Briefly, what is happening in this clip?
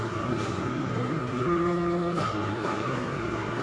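Hydraulic metal-chip briquetting press running: a steady hum from its hydraulic pump and motor, the lowest tone dropping in and out several times as the press cycles.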